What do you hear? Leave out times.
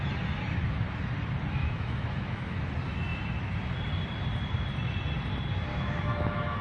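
Steady outdoor background noise, a low even rumble, with a few faint high chirping tones here and there.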